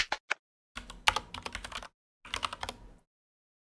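Typing on a computer keyboard: a few quick keystrokes early on, then two short runs of rapid key clicks about a second long each, with a pause between them.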